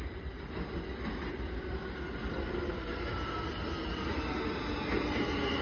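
New York City Subway train pulling into an elevated station, its wheels and motors rumbling and growing louder as it nears, with a faint high whine.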